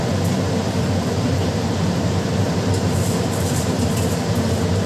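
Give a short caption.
A fan hums steadily, with a few sharp metallic clinks of a utensil and bowl against a cooking pot as rice is added to it.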